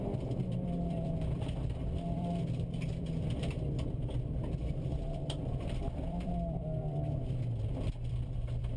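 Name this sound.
rally car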